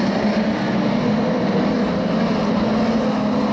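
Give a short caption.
Engines of a pack of classic banger racing cars revving together, several pitches rising and falling as the cars race in a bunch.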